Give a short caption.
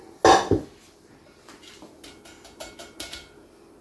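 Kitchen utensils clattering.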